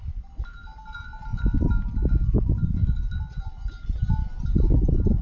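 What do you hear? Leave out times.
Bells on a grazing flock of goats ringing and clinking steadily.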